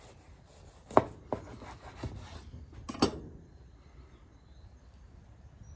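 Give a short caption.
A kitchen knife sawing back and forth through a crisp, cheese-crusted tortilla on a wooden cutting board, in quick rasping strokes.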